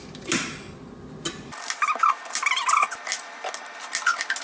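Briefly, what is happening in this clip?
Kitchen sounds in three parts: a few scattered knocks and clicks as a rice cooker is handled.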